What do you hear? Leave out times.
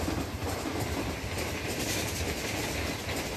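Diesel-hauled Green Line Express passenger train passing through a station without stopping.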